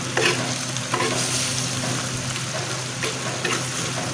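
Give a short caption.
Chicken gizzards sizzling in a thick masala in an earthenware clay pot as they cook down, stirred with a metal spoon that scrapes and knocks against the pot.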